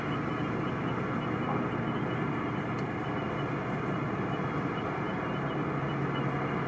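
Steady, even rumble of distant vehicle engines and traffic, with one faint click just after the start.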